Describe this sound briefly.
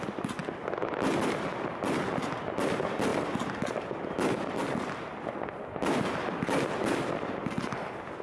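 Fireworks cakes firing in rapid succession: a near-continuous barrage of launches and aerial bangs, dozens of reports following close on one another.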